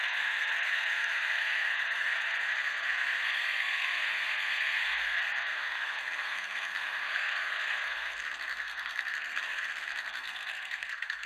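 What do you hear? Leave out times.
Electric motor and gear drivetrain of a 1:32-scale Orlandoo Hunter RC crawler whining steadily, the pitch rising and falling several times with the throttle, over a rattle from the tyres on gravel.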